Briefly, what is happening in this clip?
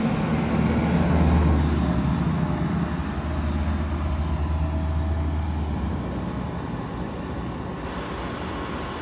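Farm machinery engine running steadily at a low hum.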